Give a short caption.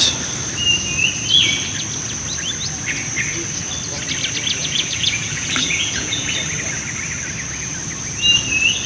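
Birds chirping and calling, many short sweeping notes over and over, with a steady high-pitched tone underneath.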